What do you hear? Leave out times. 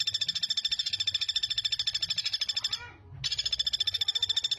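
Common flameback woodpecker (pelatuk bawang) calling in long, very fast trills of repeated notes.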